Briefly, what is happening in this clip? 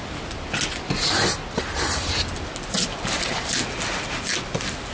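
Skin being pulled and torn off a raw whole chicken by hand over a metal bowl.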